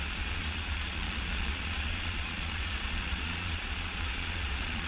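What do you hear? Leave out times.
Steady engine drone of an Inokhodets (Orion) propeller strike drone in flight under a loud rush of airflow over the wing-mounted camera.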